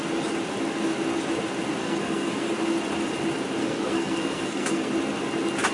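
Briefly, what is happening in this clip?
Passenger-cabin noise of a Boeing 747-8i taxiing: a steady hum from its GEnx turbofan engines over a constant rush of air.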